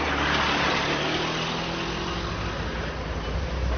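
A motor vehicle going by on a street, loudest about a second in, over a steady low engine hum.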